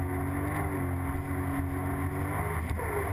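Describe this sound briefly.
Sea-Doo GTX jet ski engine running under way at cruising speed.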